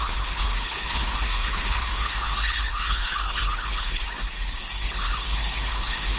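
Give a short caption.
Racing kart engine running under load, heard from the kart itself, with steady wind rumble on the onboard camera's microphone.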